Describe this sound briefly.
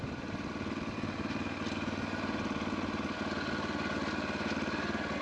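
KTM 640 Adventure's single-cylinder four-stroke engine pulling hard at speed on a dirt road, its revs rising and falling again and again with throttle and gear changes, over a rush of wind and tyre noise.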